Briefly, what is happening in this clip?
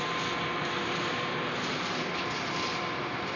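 A heavy engine running steadily on a construction site: a constant loud drone with a faint hum that comes and goes.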